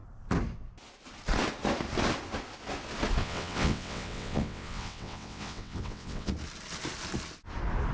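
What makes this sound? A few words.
thumps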